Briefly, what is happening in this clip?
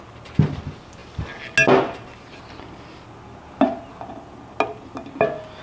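Irregular light clicks and clinks of hard parts being handled, as urethane bushings are lined up and pushed by hand into a Total Chaos upper control arm's bushing bores.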